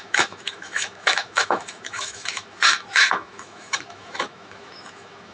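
Tarot cards being shuffled and handled: a quick, irregular run of papery snaps and flicks, the two sharpest about two and a half seconds in, stopping about a second before the end.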